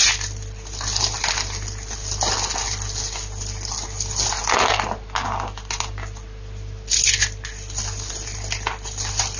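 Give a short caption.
Dry, brittle recycled-soap roses crushed by hand into flakes: irregular crunching and crackling as the rolled soap breaks and the flakes rustle, with a few sharper, louder crunches.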